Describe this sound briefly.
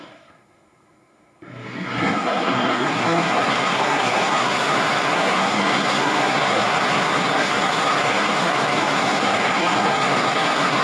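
Nutribullet combo blender motor on its Extract program, blending soaked Irish sea moss into a thick gel.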